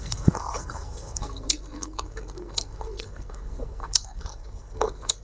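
Close-miked chewing and mouth sounds of someone eating a meal by hand, with many sharp, irregular smacks and clicks.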